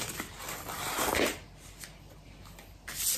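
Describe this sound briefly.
Plastic wrapping and card packaging of a trading-card mega pack crinkling and tearing as it is pulled open by hand: irregular sharp crackles with two louder snaps.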